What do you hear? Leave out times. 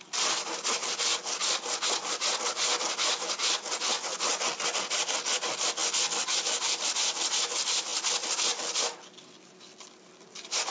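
A peeled apple being grated on a stainless steel box grater: rapid, even scraping strokes of fruit over the metal teeth, stopping briefly a few times.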